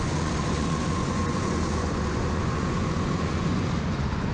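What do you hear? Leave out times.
Racing go-kart engine at full throttle, heard from on board the kart, its steady high pitch wavering a little with a few brief drops in level as the driver lifts for corners.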